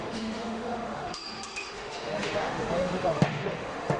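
Background chatter of several voices, with a few ringing clinks of glass or metal about one and a half seconds in and a sharp knock near the end.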